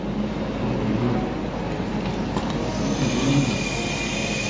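Busy railway station concourse ambience: a steady hum of crowd noise with faint, indistinct voices. About three seconds in, a steady high-pitched whine comes in over it.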